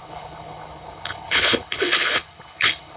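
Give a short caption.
Store-bought slime pressed out of its plastic tub and squeezed by hand.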